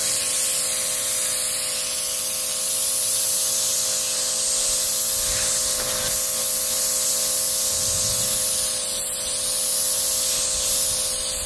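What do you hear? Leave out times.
Pressure washer jet spraying water onto a car floor mat on concrete, a steady loud hiss as the high-pressure water blasts the sprayed-on cleaner off as foam, with a steady hum from the machine underneath.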